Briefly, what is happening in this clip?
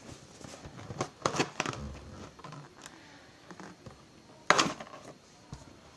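Hands handling an inflated latex balloon: irregular rubbing and squeaking of the rubber under the fingers, with small taps and clicks.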